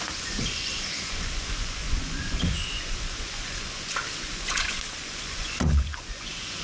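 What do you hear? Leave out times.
Low steady outdoor background on a small fishing boat.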